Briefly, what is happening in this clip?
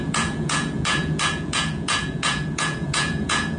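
Hand hammer striking red-hot coil-spring steel on an anvil, forging a knife blade.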